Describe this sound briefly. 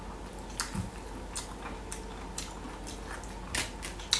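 Chewing boiled bamboo shoot.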